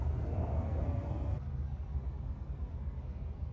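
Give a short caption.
Steady low rumble of a car running, heard from inside the cabin.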